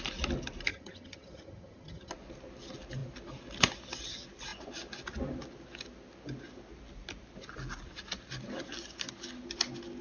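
Cardstock rustling and light clicks as fingers fold a paper flower closure shut and wind its elastic cord around the centre button. One sharper click comes about three and a half seconds in.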